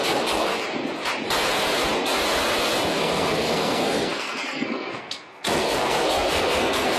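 Close automatic rifle fire in long, continuous bursts, with a short break about four and a half seconds in before it resumes.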